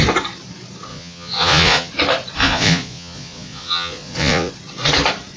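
Keys of a Commodore VIC-20 keyboard being typed: several short, irregular clacks, some in quick pairs, with pauses between.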